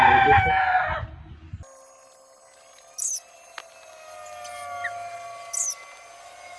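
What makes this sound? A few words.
rooster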